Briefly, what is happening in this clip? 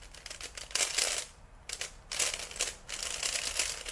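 Plastic 3x3 Rubik's cube being turned fast in a speedsolve.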